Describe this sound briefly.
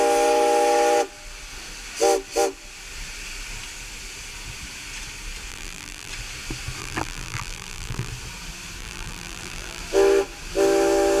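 Steam locomotive whistle blown in a series of blasts from the cab: a short blast, a long one and two quick short ones.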